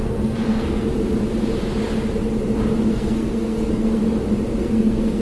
cologne, south, st. severin, eingangsraum
soundmap: cologne/ nrw
eingangsbereich mit marienstatue der katholischen kirche st. severin, morgens
project: social ambiences/ listen to the people - in & outdoor nearfield recordings